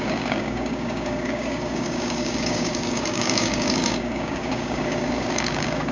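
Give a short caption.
Wood lathe running steadily with a wooden workpiece spinning and being worked, with louder spells of hissing where the tool or abrasive bears on the wood.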